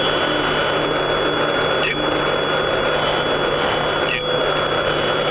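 U-2 cockpit noise with the angle-of-attack aural warning sounding as a steady high tone throughout. A low beeping, about two beeps a second, runs over the first two seconds or so. A short soft whoosh comes roughly every two seconds over a low steady hum.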